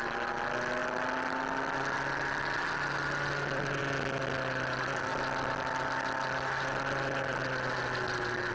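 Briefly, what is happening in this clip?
Motorcycle engine running while riding, heard from an onboard camera, its pitch rising and falling slowly as the throttle changes, over a steady rush of wind and road noise.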